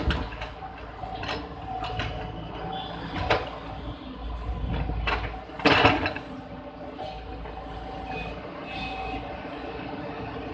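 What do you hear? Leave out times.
JCB JS140 tracked excavator's diesel engine and hydraulics running steadily under load while its bucket digs, with repeated knocks and scrapes of the bucket against soil and stones.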